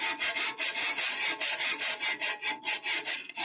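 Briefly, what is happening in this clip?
A 1 hp chaff cutter chopping green fodder, a rapid run of harsh, rasping cutting strikes.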